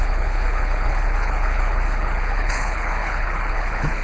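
Steady rushing hiss with a constant deep rumble underneath, heard inside a car's cabin, easing a little near the end.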